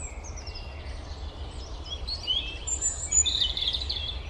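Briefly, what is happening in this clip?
Birds chirping, in three short spells of quick high calls, over a steady low rumble of background noise.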